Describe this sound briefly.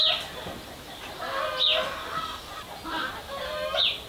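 Chickens clucking.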